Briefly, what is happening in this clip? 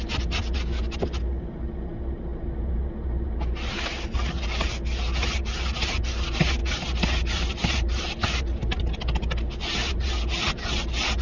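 Plastic ice scraper scraping frost off a car windscreen in quick repeated strokes, heard from inside the car through the glass. The strokes come in three runs with two short pauses, over a steady low hum.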